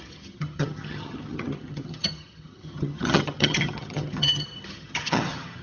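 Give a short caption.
Metal hand tools clinking and knocking in a steel rolling tool chest as its drawer is opened and sockets and wrenches are rummaged through for a 10 mm socket.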